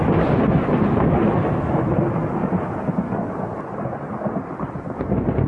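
A long, deep rolling rumble that starts suddenly, fades slowly, and swells again near the end.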